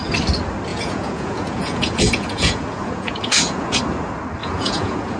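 Steel frame of a MasterCanopy pop-up gazebo being raised leg by leg: a string of sharp metallic clicks and knocks as the telescoping leg slides up and its push-button latch snaps into a height setting, the loudest about three seconds in.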